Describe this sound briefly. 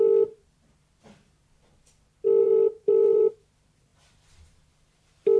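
British telephone ringing tone heard through a phone's speaker.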